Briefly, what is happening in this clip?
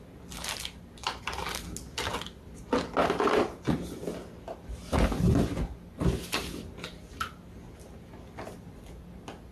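Cardboard boxes and plastic packaging being handled and unpacked: scattered rustling, crinkling and light knocks.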